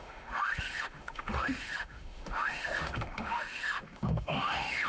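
Penn 4000 spinning reel cranked in short repeated bursts during a jigging retrieve, its gears whirring, about one burst a second.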